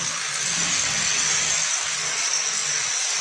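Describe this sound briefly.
A long run of LEGO-brick dominoes, each a stack of five 1x3 bricks, toppling one into the next on a tabletop: a rapid, unbroken clatter of plastic clicking over low thumps.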